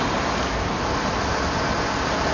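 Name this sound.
traffic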